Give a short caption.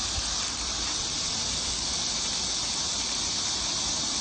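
Electric arc welding on a steel frame: a steady high hiss with light crackling.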